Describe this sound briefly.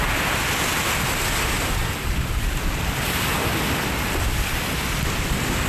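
Small waves breaking and washing up a sandy shore.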